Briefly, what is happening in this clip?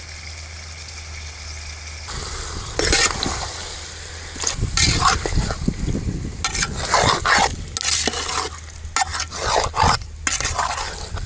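A metal spoon stirs and scrapes chicken pieces in an aluminium pot.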